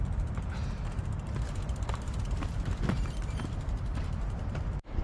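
A loaded touring bicycle being pushed uphill on foot: the freewheel ticks rapidly as the rear wheel turns, with the bike creaking and a few footsteps on asphalt, over a steady low rumble.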